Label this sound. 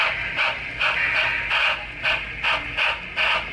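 model locomotive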